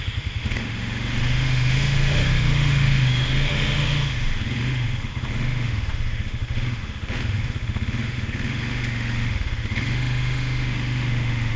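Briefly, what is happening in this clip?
ATV engine running at low speed.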